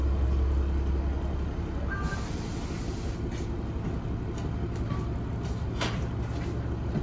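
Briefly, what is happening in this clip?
Orion VII diesel city bus heard from inside the passenger cabin.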